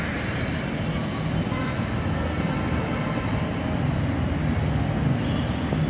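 Steady road traffic noise, an even rumble of vehicles with no single event standing out.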